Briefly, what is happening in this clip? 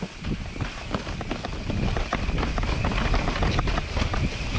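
Santa Cruz Megatower mountain bike descending a dirt singletrack: tyres running over dirt and roots, with many quick clicks and rattles from the bike and wind buffeting the microphone.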